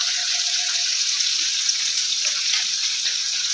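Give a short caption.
Flour-coated chicken fillets deep-frying in hot oil in a pan: a steady sizzle with small crackles.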